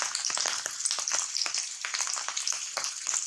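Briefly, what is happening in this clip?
Rain falling on tree foliage: a dense, irregular patter of drops over a steady high hiss.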